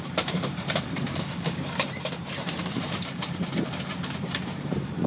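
Sportfishing boat's engines running steadily under a wash of wind and water, with scattered sharp knocks and clicks from gear and the landed fish in the cockpit.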